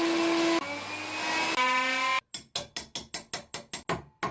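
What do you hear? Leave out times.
Bosch plunge router running in three loud spells while cutting a 9 mm groove along a wooden board, each spell starting and stopping abruptly.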